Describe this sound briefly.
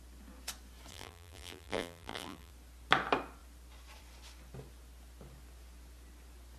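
Short knocks and clicks of hard plastic as the hydrogen water bottle's cap is taken off and the bottle and a small sample vial are handled on the table.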